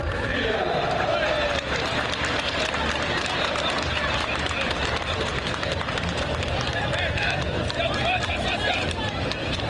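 Crowd chatter and voices outdoors, mixed with the irregular clip-clop of shod horses' hooves on pavement as riders and a horse-drawn cart pass close by.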